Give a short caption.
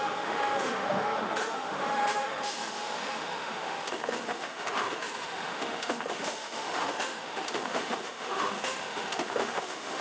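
Sheet-metal factory machinery running: a steady mechanical din with a constant whine, broken by irregular clanks and knocks of steel sheets and machine parts.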